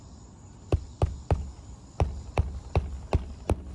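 Hammer striking under a lifted asphalt shingle tab: eight sharp blows starting about a second in, three quick ones, a short pause, then five at an even pace about a third of a second apart.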